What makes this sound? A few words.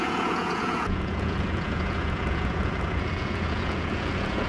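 engine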